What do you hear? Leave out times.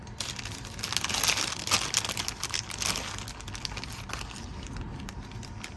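A few light clicks as the old rubber drive belt is hooked off a portable cassette player's mechanism.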